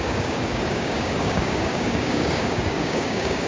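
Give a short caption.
Steady rushing of a mountain creek, an even wash of water noise with a few faint short ticks scattered through it.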